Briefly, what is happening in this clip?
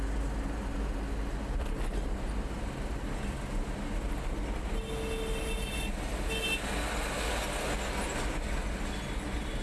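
Steady low rumble of engine and tyre noise from a car driving at speed on a highway, heard from inside the cabin.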